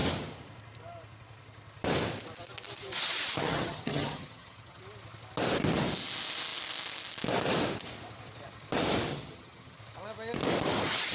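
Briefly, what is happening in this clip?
Fireworks going off: a series of about ten bursts, some sharp bangs and some rising hisses, each fading off in a crackling tail.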